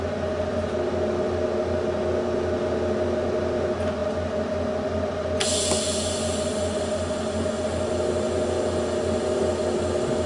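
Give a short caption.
A steady machine hum with a couple of fixed tones runs throughout.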